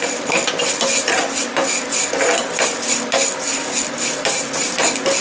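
Spatula stirring and scraping whole spices (bay leaf pieces, cinnamon bark, cardamom and black peppercorns) around a nonstick kadai, a quick irregular run of clicks and scrapes. The spices are being dry-roasted without oil for garam masala.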